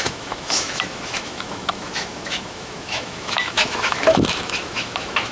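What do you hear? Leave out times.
A toy poodle and a German Shepherd puppy playing: panting.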